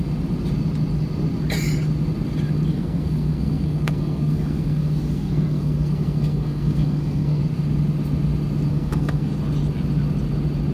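Airbus A320 cabin noise while taxiing: the engines running at idle give a steady low hum and rumble, heard from a window seat over the wing. A brief sharp noise about one and a half seconds in.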